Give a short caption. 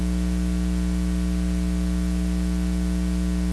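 Steady low electrical mains hum with a faint hiss underneath, unchanging; no other sound.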